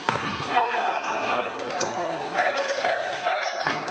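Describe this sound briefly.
Futsal players shouting short calls in a sports hall, with the knocks of the ball being kicked and bounced on the hall floor during play.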